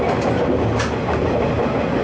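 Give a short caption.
KiHa 120 diesel railcar running along the track, heard from the cab: steady engine and wheel noise with clickety-clack over the rail joints.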